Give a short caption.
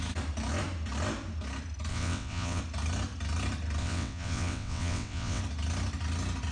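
High-performance Mazda 13B two-rotor rotary engine starting for the first time on an open header: the starter cranks briefly.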